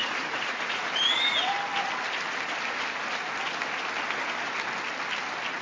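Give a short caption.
Audience applauding steadily at a curtain call.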